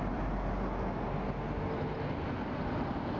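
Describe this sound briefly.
Diesel engines of heavy articulated lorries running as they pass close and go round a roundabout, with tyre and road noise; the low engine rumble is steady throughout.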